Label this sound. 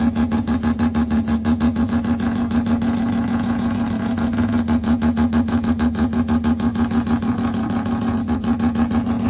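car engine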